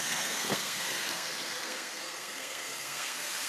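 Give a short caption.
Model steam locomotive running on a model railway layout: a steady hiss.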